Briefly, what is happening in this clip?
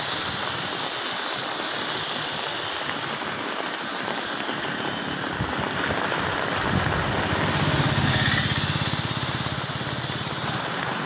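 Heavy rain falling steadily onto a wet road, with vehicles passing and their tyres hissing through standing water.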